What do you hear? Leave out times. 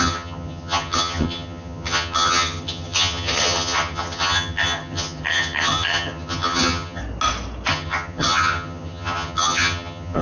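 Wooden pestle pounding papaya salad in a clay mortar, with a spoon clinking against the mortar as the salad is turned.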